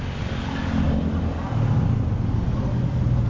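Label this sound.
vehicle engine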